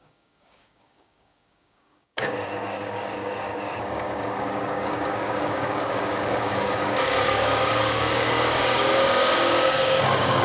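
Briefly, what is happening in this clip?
Scheppach DP18Vario benchtop drill press running and drilling, a steady motor whine over cutting noise.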